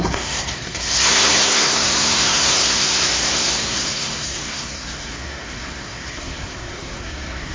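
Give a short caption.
Poultry feed pellets poured into a sheet-steel V-shaped hopper feeder.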